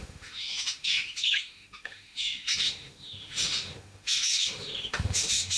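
Pet budgerigars chirping in short, high, broken calls, with a brief lull about two seconds in and a denser flurry of calls near the end.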